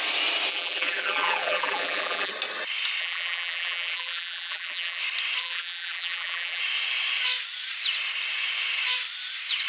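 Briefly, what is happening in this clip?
Bosch mitre saw motor spinning up with a rising whine and winding down again.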